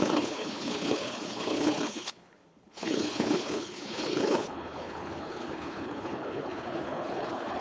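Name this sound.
drill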